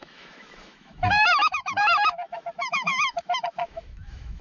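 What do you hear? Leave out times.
Mouth-blown goose calls honking loudly and close.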